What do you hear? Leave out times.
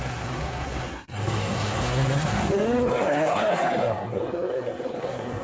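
Ferrari 458 Spider's V8 engine accelerating hard, its note climbing in pitch and dropping back at gear changes.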